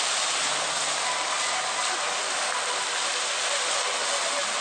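Fountain jets spraying and splashing down into the basin: a steady rushing, hissing water noise.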